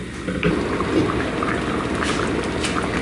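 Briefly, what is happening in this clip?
Salsa verde with egg and nopales simmering in a pan, bubbling and popping steadily.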